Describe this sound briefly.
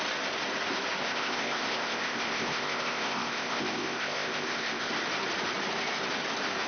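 Kiwifruit packing line machinery running: a loud, steady clatter of conveyors and rollers, dense with rapid small clicks.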